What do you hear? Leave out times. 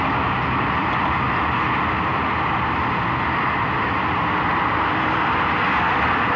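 Steady outdoor traffic and street noise picked up by a microphone outside a window.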